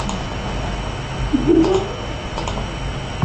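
A few faint, scattered computer mouse clicks and light desk taps over near-silent room tone.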